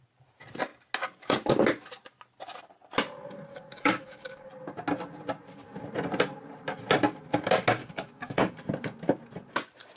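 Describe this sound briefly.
Sanding by hand: scattered handling clicks and taps.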